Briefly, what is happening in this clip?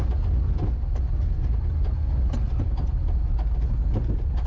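Vehicle engine running with a loud, steady low rumble while driving, with scattered short knocks over it.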